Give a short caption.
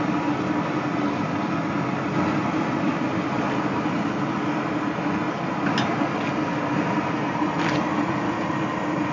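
An LPG ring burner running with a steady rushing noise under a wok of chicken simmering and sizzling in its own juices, with a low steady hum beneath.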